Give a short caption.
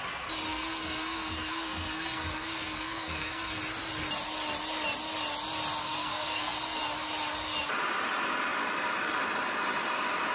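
Cordless drill with a scrub brush running and scrubbing foamed cloth car-seat upholstery, its motor note wavering. After abrupt cuts, an upholstery cleaning nozzle makes a steady hiss as it is drawn over the seat fabric.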